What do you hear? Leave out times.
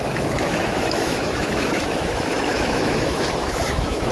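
Steady wash of small sea waves over a rocky reef shore, with wind rumbling on the microphone.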